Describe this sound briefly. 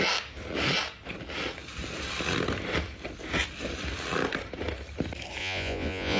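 Close-up crunching of a person biting and chewing sticky, snow-like freezer frost. The many crisp crunches come irregularly, with louder runs of bites a few times.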